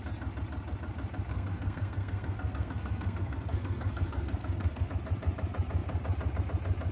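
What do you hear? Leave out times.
Kubota single-cylinder diesel engine of a two-wheel walking tractor running steadily with a rapid, even chug.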